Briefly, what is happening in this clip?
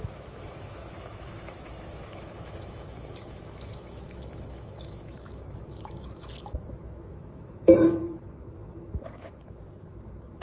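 Potato chunks frying in oily masala in a pan, with a steady sizzle and a spatula knocking and scraping against the pan as it stirs.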